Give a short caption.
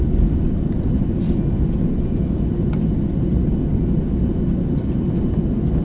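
Steady low rumble inside the cabin of a Boeing jet airliner taxiing after landing, with a few faint clicks or rattles now and then.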